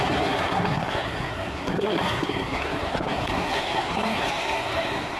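Young elephant seals sparring in shallow water: splashing and sloshing as they rear up and drop against each other, over a steady watery wash.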